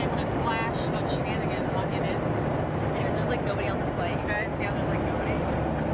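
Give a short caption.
Airliner cabin noise: a steady, loud drone of engines and air with a low hum, under indistinct chatter of voices.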